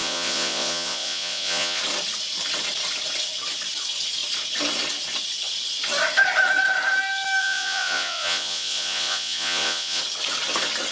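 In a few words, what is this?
tap water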